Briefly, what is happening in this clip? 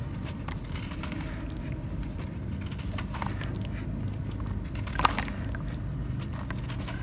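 Charcoal sand cement blocks crumbled by hand over a bucket of water: gritty crunching with sand and grit falling and splashing into the water, and a few sharp snaps.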